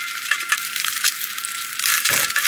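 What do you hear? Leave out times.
Handling sounds on a workbench: paper-towel rustling and a scatter of light clicks and taps as a G10 fiberglass pad is wiped down.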